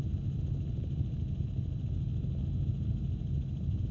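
Helicopter engine and rotor noise heard from inside the cabin, a steady low rumble.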